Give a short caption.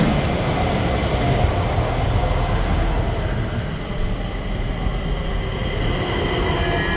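Stockholm metro train standing at an underground platform with its doors open: a steady mechanical rumble.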